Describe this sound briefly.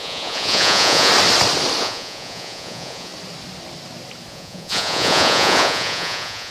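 Small waves breaking and washing up a sandy beach.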